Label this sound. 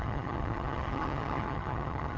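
motorcycle engine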